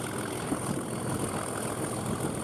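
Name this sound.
diesel locomotive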